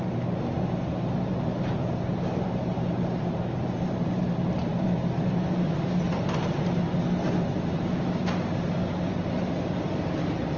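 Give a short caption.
Steady hum and rumble of shrimp-processing line machinery, the conveyor belts running.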